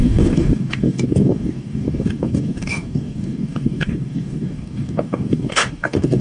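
Pestle pounding chilies in a mortar: scattered knocks at first, then a quick run of regular strikes, about six a second, near the end.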